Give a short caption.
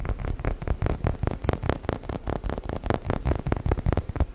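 Fingers rapidly scratching and rubbing the bumpy rubber surface of a squeaky rubber-chicken dog toy pressed close to the microphone: a dense, fast run of clicks and rubbing with heavy low handling thumps, and no squeak.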